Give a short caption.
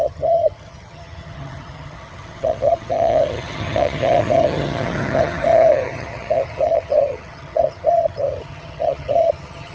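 Spotted doves cooing.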